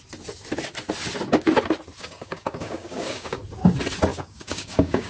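Hands handling a cardboard box and a tray of clear plastic organiser boxes: irregular knocks, taps and rustling, with a sharper knock about four seconds in.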